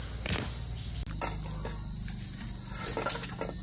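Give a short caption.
Insects keep up one steady, unbroken high-pitched drone. Scattered sharp knocks and clicks come over it.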